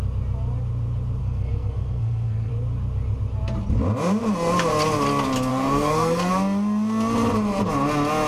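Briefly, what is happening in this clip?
Subaru WRX rally car's turbocharged flat-four engine idling with a steady low rumble at the stage start line.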